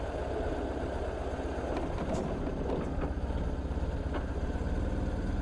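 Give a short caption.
A sharp knock.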